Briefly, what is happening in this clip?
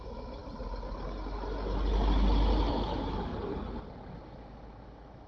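Vehicle noise while riding a two-wheeler on a hill road.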